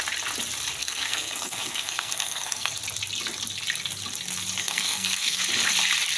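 Pieces of stingray frying in hot oil in a wok: a steady sizzle.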